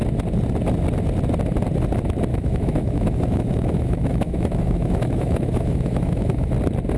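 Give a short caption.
Indian cruiser motorcycle's V-twin engine running steadily at highway cruising speed, mixed with heavy wind rumble on the microphone.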